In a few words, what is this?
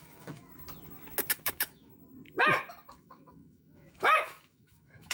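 dog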